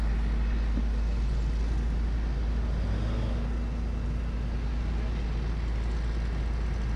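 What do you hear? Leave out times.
A low steady rumble.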